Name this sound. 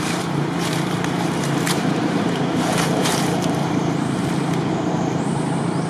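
ambient noise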